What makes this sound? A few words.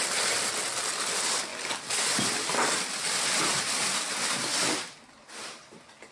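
plastic bag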